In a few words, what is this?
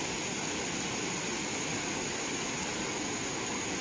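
river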